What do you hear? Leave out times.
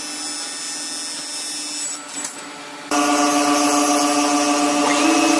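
Spindle moulder (wood shaper) running with a steady hum and cutting wood in repeated passes.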